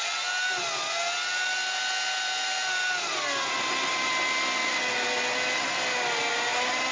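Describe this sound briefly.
Oregon CS1500 electric chainsaw cutting through a log on an overhead chainsaw mill.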